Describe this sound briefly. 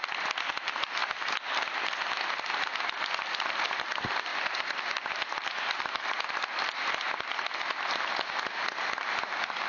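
Audience applause.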